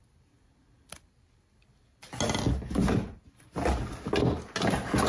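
Craft items and packaging being handled: rustling and light knocks that start about one and a half seconds in, after a stretch of near silence.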